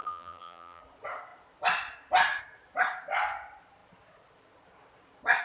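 A dog barking: a quick run of five sharp barks, then a single bark after a pause of about two seconds.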